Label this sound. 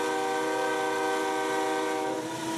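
train horn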